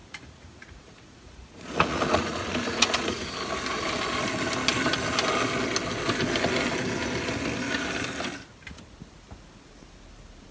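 00 gauge model steam locomotive running on the layout's track, its small motor and gears whirring with light clicks from the wheels on the rails. The sound starts about one and a half seconds in and cuts off abruptly about eight and a half seconds in.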